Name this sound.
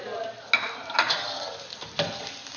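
stir-frying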